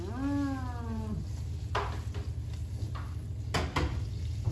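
Cappellacci sizzling gently in thyme butter in a frying pan, with a clatter of the pan about two seconds in and two sharp metal clinks close together near the end. A short hummed vocal sound comes early on.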